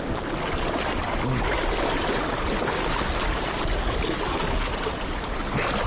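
Sea water washing and swirling over shoreline rocks, a steady rushing wash with small splashes.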